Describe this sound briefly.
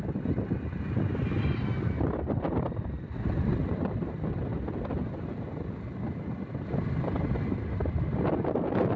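Wind buffeting the microphone with the steady rumble of a moving road vehicle.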